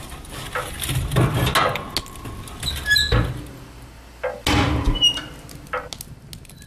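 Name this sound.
sound effects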